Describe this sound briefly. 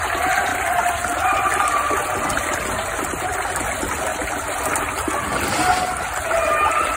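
A shallow woodland creek trickling over a small riffle.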